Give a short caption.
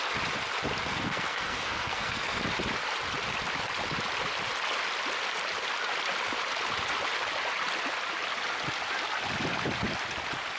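Steady churning and splashing of water from a dense mass of catfish thrashing at the pond surface as they feed, with irregular low rumbles underneath.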